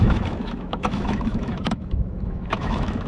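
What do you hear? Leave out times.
Small waves slapping and sloshing against an inflatable dinghy's hull, over a steady low rumble, with several brief surges of splashing and a few sharp knocks.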